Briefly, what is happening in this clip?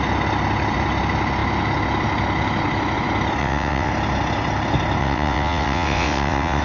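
Charter motor coach's diesel engine idling steadily.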